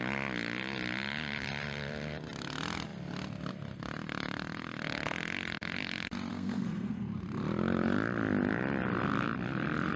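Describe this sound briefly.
Motocross bikes' four-stroke engines revving as they ride past one after another, the pitch rising and falling with the throttle through the corners.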